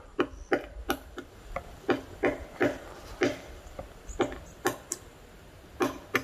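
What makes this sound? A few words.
tapping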